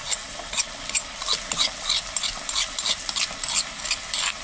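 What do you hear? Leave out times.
Cooking in a pan.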